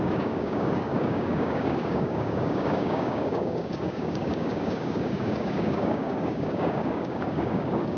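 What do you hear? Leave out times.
Steady wind buffeting the camcorder's microphone, with surf washing in beneath it.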